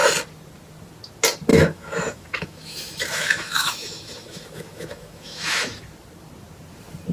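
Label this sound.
toothbrush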